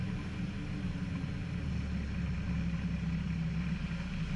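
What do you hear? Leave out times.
Ikarus C42B ultralight's piston engine and propeller running steadily, heard close on board during a crosswind landing.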